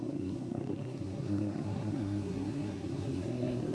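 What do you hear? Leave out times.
Motorcycle engine running at low revs on a rough dirt trail.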